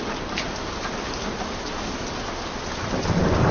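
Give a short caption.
Steady rain.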